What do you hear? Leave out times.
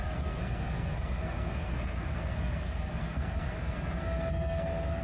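JR West 221 series electric train running, a steady low rumble of wheels on rail with a faint motor whine that drifts up and down in pitch.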